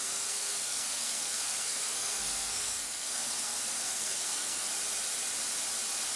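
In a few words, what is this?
paint sprayer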